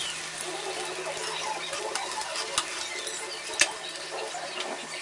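Breadcrumb-coated bread rolls deep-frying in a wok of hot oil: a steady sizzle with many small crackling pops, the sharpest about three and four seconds in.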